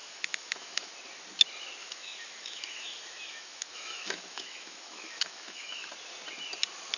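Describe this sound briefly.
Screwdriver working the screws of a metal two-piece hose clamp: scattered sharp clicks, some in quick little clusters, over faint outdoor background hiss. The screws are being tightened about as tight as they will go.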